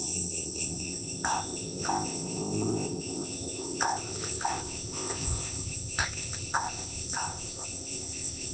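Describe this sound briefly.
Crickets chirring steadily at night.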